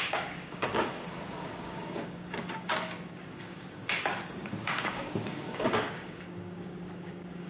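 Kitchen knife cutting cheese into cubes on a wooden cutting board: about eight sharp, irregular knocks of the blade on the board, stopping about six seconds in.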